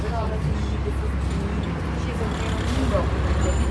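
Steady low drone of the boat's engine, with voices talking faintly in the background.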